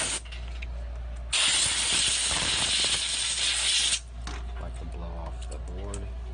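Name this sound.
spray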